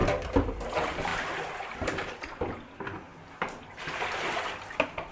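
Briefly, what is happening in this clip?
Handfuls of freshly washed red amaranth greens being lifted out of a bucket of rinse water into a colander by hand, with water splashing and dripping and the wet leaves rustling.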